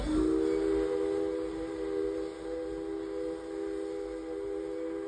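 Train whistle sounding one long, steady three-note chord that begins just after the start.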